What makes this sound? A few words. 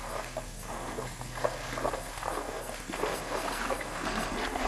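water splashing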